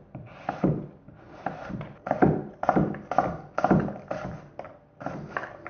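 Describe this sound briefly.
Chef's knife dicing an apple on a cutting board.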